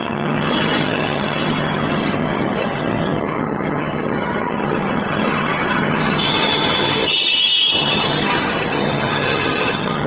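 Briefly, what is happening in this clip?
City road traffic heard from a cycle rickshaw: a steady rumble of engines and tyres.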